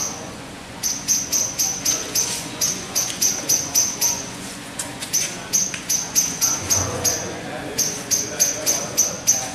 St Anne´s Church, Prague - Birdsong and Voices, Outside St Anne´s Church, Prague
24 June 2011, 12:30